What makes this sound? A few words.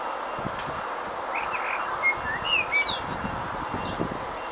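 bird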